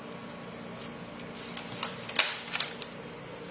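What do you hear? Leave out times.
Steady low room hum.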